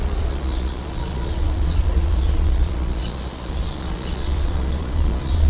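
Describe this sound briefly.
Soft, long-held notes on a small hand-held wind instrument: one note.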